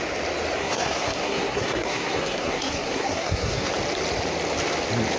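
Shallow river water running over a cobble riffle: a steady rushing and rippling.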